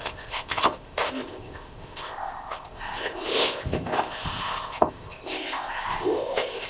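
Thin wooden box panels being handled and fitted together by hand: irregular light wooden knocks, clicks and rubbing as the pieces are set against each other and slotted into place.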